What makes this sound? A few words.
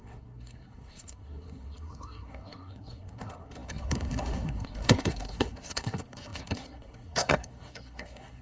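hand tools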